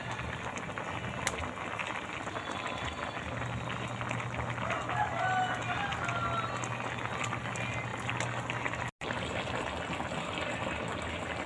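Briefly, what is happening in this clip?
Coconut milk simmering in a wok with vegetables and dried fish, bubbling and crackling steadily.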